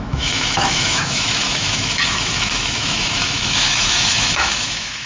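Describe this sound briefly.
Pork belly pieces sizzling as they fry in a nonstick pan.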